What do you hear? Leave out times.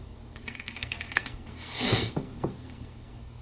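Computer keyboard typing in short runs of fast keystrokes.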